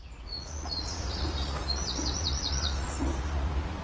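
Outdoor ambience fading in: birds singing high chirps, with a quick run of five down-slurred notes a couple of seconds in, over a steady low rumble.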